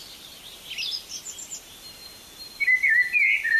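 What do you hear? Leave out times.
Woodland songbirds singing, many short chirps and trills from several birds.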